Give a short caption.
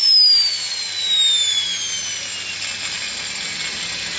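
Gas-turbine engine of a Bergen Intrepid turbine model helicopter winding down.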